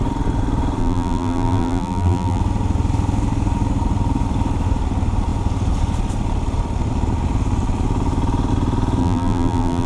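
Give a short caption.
Motorcycle engine running steadily while riding, its note rising and falling a little with the throttle, over a constant low rumble.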